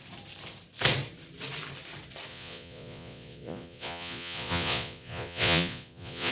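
Shiny gift wrapping and the flaps of a cardboard carton being pulled and handled: rustling with several short crinkling bursts, the loudest about half a second in and again around three and a half to five and a half seconds in.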